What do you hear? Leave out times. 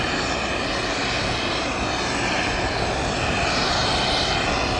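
Jet engines of a Boeing 737-300 (CFM56 turbofans) running steadily.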